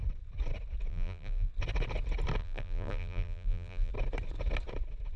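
Mountain bike rattling and clattering over a bumpy dirt-and-grass trail, with a string of sharp knocks from the frame and drivetrain. Wind rushes over the microphone as a constant low rumble.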